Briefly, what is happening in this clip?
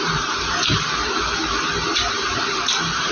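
Eating sounds: a fork twirling and lifting spaghetti from a paper box, with about five sharp clicks and smacks spread through, over a steady background hiss.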